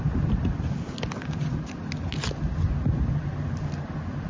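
A steady low rumble with a few light clicks and taps as a ballpoint pen is handled.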